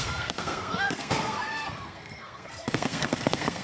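Aerial fireworks going off in rapid volleys of bangs and crackles, thickest at the start and again about three seconds in, with a brief lull between.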